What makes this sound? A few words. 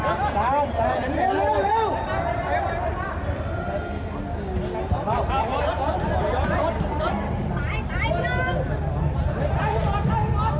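crowd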